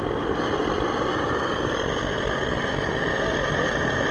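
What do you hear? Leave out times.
Propane burner firing into a backyard melting furnace, a loud steady rushing noise while the aluminum charge heats in the crucible.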